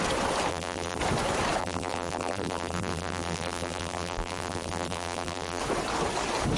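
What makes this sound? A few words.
off-road vehicle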